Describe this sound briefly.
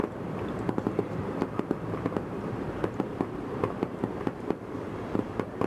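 Aerial fireworks going off at a distance in a dense, continuous barrage of pops and bangs that run together, with most of the sound's weight low.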